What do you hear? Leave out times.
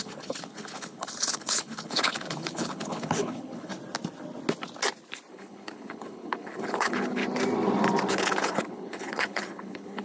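Hand-stitching leather: needle and thread pulled through the leather, with the leather and fur rustling as they are handled. Faint, with many small sharp clicks scattered throughout.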